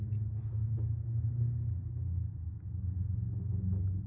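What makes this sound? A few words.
hand tools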